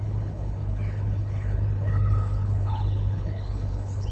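A flock of flamingos calling, with short calls scattered through, over a steady low hum.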